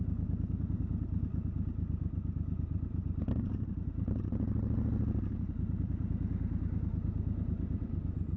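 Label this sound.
motorcycle engine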